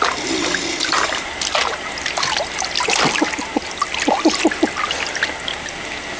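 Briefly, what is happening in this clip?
Water splashing and sloshing in a plastic kiddie pool as a Saint Bernard and a Pomeranian move about in it.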